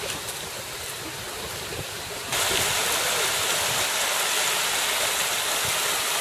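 Steady rush of a shallow, rocky river flowing, stepping up louder about two and a half seconds in.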